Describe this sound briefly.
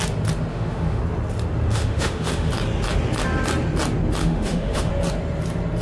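Knife scraping the scales off a carp on a wooden chopping block.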